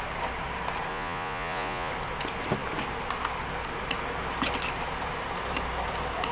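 Utility knife blade scratching and ticking as it slits clear tape on white cardboard phone boxes, with scattered small clicks of the boxes being handled.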